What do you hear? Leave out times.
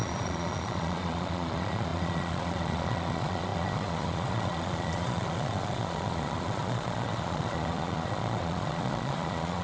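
Steady low mechanical hum of idling machinery, with a faint steady high whine over it.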